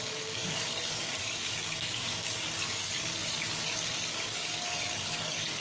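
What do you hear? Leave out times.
Turmeric-coated hilsa fish pieces frying in hot oil in a kadai: a steady sizzle with fine crackling.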